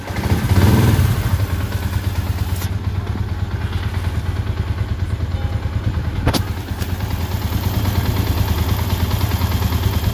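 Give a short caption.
Yamaha Sniper 150's single-cylinder engine started up.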